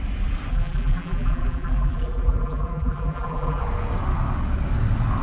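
A car engine running in the snow, a steady low rumble with wind noise on the microphone.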